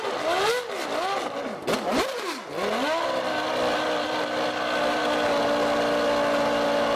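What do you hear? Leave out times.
Williams Formula One car's engine, just started, revving in quick blips.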